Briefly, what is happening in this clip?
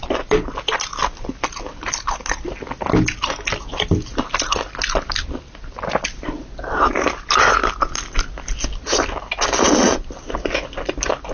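Close-miked biting and chewing of chili-coated whole squid: a dense run of short mouth clicks and smacks, with a few louder bites.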